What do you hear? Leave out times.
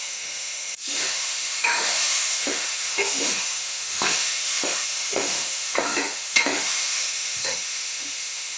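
Chopped mixed vegetables sizzling in hot oil in a metal pot while a spoon stirs them.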